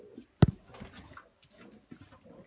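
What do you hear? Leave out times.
Pygmy goats and their kids moving about close by, with small scattered animal noises and shuffling.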